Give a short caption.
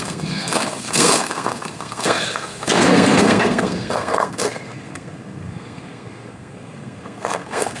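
Footsteps and handling noise from a handheld camera as its holder walks.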